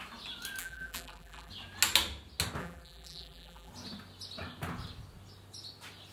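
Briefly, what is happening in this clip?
Sharp clicks and knocks of hand tools as a long wrench tightens the bolts of a disc-brake caliper.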